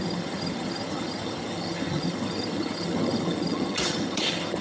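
A Parker compound bow firing: a sharp snap of the string on release about four seconds in, then a second, quieter crack less than half a second later as the arrow strikes the target. Crickets chirp faintly throughout.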